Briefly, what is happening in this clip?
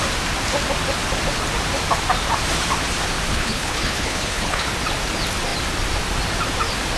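Chickens clucking faintly while pecking at food, in short runs of quick low clucks, with a few brief higher chirps later on.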